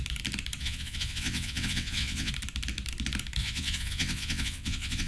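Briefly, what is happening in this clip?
Fast, continuous typing on an Akko 5075B Plus mechanical keyboard: a dense stream of key clacks. Each key makes two distinct sounds, one as it is pressed down and one as it springs back up.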